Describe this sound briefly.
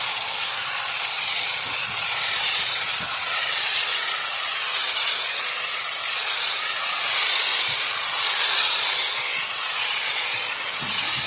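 Honda HHH 36 AXB cordless hedge trimmer running, its reciprocating blades cutting through a dense hedge.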